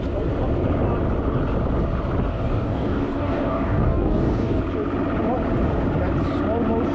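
Mercury OptiMax two-stroke outboard motor running steadily.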